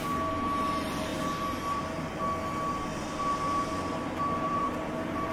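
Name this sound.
backup alarm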